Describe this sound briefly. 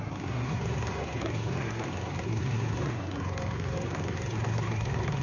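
Mahindra tractor's diesel engine running.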